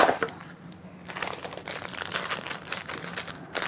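Clear plastic crinkling and rustling as a diamond-painting canvas is turned over and bags of rhinestone drills are handled. There is a short rustle at the start, then a dense crackle from about a second in, with a brief break near the end.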